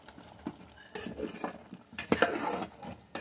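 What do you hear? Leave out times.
Metal spoon stirring a stew in a metal pot, scraping and clinking against the pot's sides and bottom.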